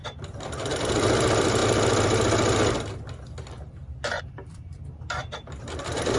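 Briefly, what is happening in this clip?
Janome MC9400 sewing machine stitching a quarter-inch seam through pinned quilting cotton in stop-start runs.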